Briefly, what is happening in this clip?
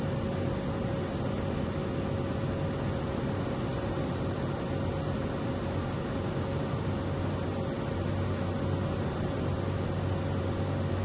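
Cessna 208 Caravan's PT6A turboprop engine and propeller heard from inside the cockpit: a loud, steady drone with a constant whine over the rush of air.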